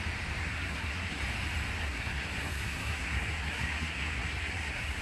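Petronas urea freight train's wagons rolling past on the track: a steady low rumble with a hiss above it.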